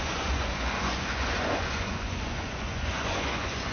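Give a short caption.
Freight train of covered grain hopper wagons rolling past, with a steady rumble and irregular knocks as the wheels cross rail joints.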